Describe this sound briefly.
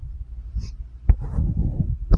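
Four short, sharp taps spaced unevenly, from fingers on a phone's touchscreen as the app is navigated.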